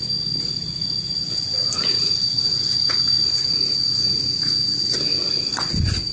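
Footsteps and scattered rustles of someone walking a dirt footpath through grass and brush, with a few heavier thumps a little before the end. Under them runs a steady high-pitched insect drone.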